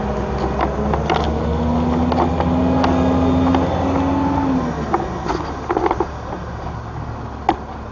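Diesel engine of a truck-mounted crane running, its revs rising about one and a half seconds in, holding, then dropping back about four and a half seconds in, with scattered sharp clicks and knocks throughout.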